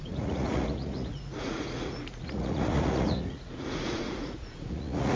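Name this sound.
breathing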